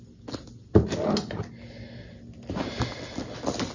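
Handling noise from a Michael Kors tote bag as an iPad is slid into its front pocket: faint rustling and light knocks, with a sharp click about one and a half seconds in and a run of small rustles near the end.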